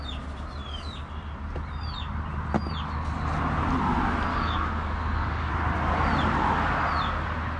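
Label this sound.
bird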